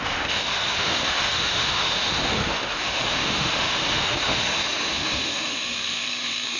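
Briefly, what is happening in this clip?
Wind rushing over a bike-mounted camera's microphone while racing on a road bicycle.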